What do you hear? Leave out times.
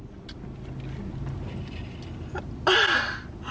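Women's voices letting out exaggerated gasps and shrieks.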